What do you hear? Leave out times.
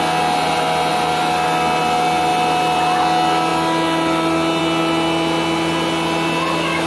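Two-head pulveriser flour mill running, its electric motor driving the grinding heads by belt: a loud, steady hum with several held tones.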